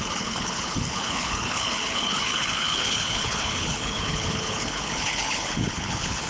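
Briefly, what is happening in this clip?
Baling machinery running.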